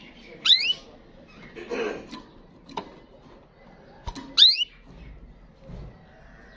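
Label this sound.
canary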